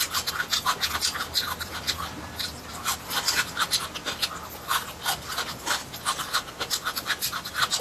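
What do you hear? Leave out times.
Close-miked chewing of carrot slices and broccoli florets: a dense, irregular run of short, crisp crunches and mouth clicks.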